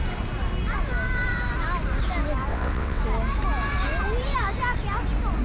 Xinbeitou, Taipei - In the Park
in the Park